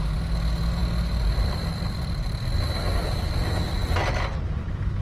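Off-road 4x4 engine running with a steady low rumble, under a steady high whine that cuts off about four seconds in, followed by a short noisy burst.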